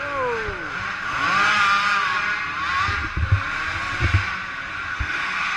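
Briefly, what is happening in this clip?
Several 450cc single-cylinder four-stroke race quads racing around a dirt track, their engines revving up and down over one another.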